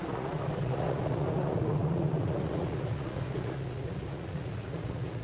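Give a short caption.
Thunderstorm on an old film soundtrack: a thunderclap breaks in suddenly and rumbles on over heavy rain.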